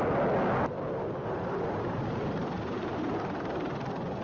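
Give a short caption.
Military helicopters, a UH-60 Black Hawk and an AH-64 Apache, flying low: steady rotor and turbine noise.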